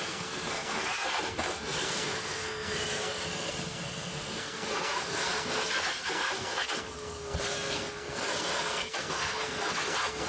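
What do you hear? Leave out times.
Small Bauer shop vac, filter removed, running steadily with a steady hum as its hose sucks up leftover water and air from the floor of a drained hot tub. A few sharp clicks come through now and then.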